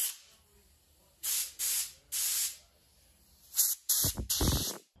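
Compressed-air blow gun hissing in several short blasts, the last about a second long and the loudest, blowing the water out of a freshly washed rubber steering-rack dust boot.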